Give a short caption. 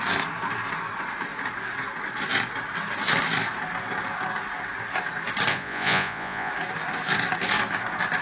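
Plastic balls rolling and spinning around transparent plastic marble-run funnels: a steady rolling whir with frequent sharp clacks as balls drop into the tubes and strike the plastic and each other.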